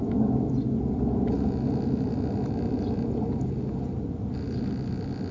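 A steady low mechanical rumble with a hum runs throughout. Over it come a few faint crunches of a cat chewing dry kibble.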